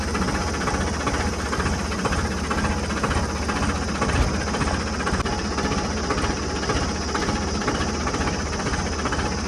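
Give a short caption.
Tractor diesel engine running steadily close up, under load from the hydraulics that tip the trolley bed and lower it again after unloading grain.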